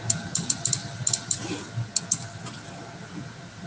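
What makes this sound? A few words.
computer mouse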